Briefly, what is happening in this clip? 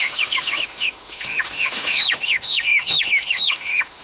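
Chickens calling.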